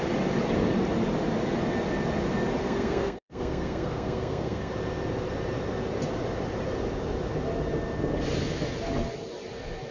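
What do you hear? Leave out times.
Hankyu 7300 series electric train running through a subway tunnel, heard from inside the car: a steady rumble of wheels and running gear with faint steady motor tones.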